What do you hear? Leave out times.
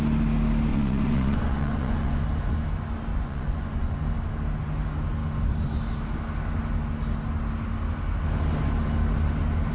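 Diesel multiple-unit trains idling at a station: a steady low engine drone with a faint, steady high-pitched whine.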